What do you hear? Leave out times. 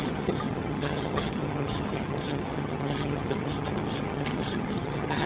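Copic E57 Light Walnut marker nib stroking back and forth on tracing paper in many short, scratchy strokes, filling in and blending the wood-floor colour.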